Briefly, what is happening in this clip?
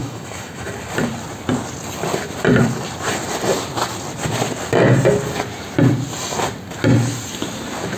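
Paper towel rubbing over a clear plastic HJC i90 helmet visor as its inner side is cleaned, with irregular light clicks and knocks as the flexible visor is handled and shifted against a wooden table.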